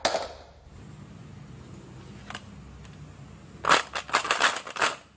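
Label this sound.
marbles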